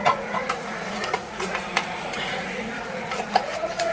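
Light scattered clicks and taps of an opened tin can and a plastic container being handled as canned stewed meat is shaken out of the can, over a faint steady hum.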